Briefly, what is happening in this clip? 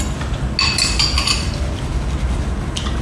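A metal spoon clinking against a ceramic soup bowl.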